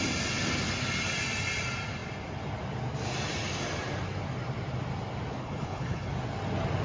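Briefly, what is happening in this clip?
ABA LDPE blown-film extrusion machine running: a steady low mechanical hum under constant machinery noise.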